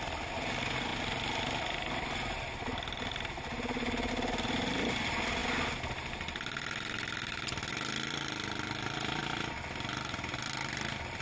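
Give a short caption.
Enduro dirt bike engine running under a rider on a rocky trail, its revs rising and falling with the throttle, with clatter from the bike over loose stones.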